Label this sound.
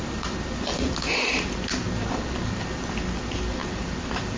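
chocolate bar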